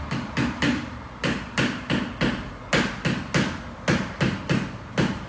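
A hand slapping a person's body in a steady run of sharp slaps, about three a second, with a short pause every few strokes.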